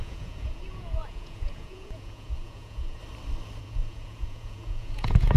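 Rumbling handling and wind noise on a body-worn camera's microphone while a baitcasting rod is worked, with a steady low hum from about one and a half seconds in. Near the end comes a cluster of heavy thumps as a fish strikes and the rod is jerked up to set the hook.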